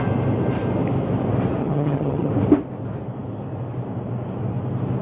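Steady rumbling supermarket background noise as the phone is carried through the aisles, with one sharp knock nearly three seconds in, after which it is a little quieter.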